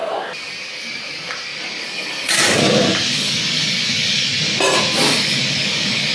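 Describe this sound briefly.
A run of kitchen cooking sounds. First a cleaver and dishes clink and knock on a wooden chopping board.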